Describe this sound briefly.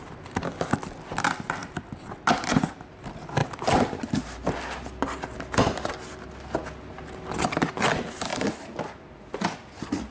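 A taped cardboard box being opened by hand: a utility knife slitting the packing tape, tape tearing and cardboard flaps scraping, in irregular short bursts.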